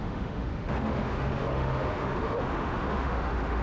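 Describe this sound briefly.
City street traffic noise: a steady low rumble of vehicles.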